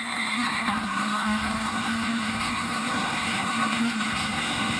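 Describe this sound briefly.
Rallycross car's engine heard on board, running hard and climbing in pitch under acceleration.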